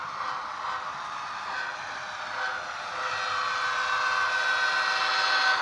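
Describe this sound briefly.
HO scale model freight train running along the track.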